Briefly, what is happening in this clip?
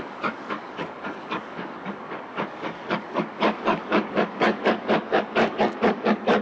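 Steam locomotive's exhaust beats as it pulls away under power.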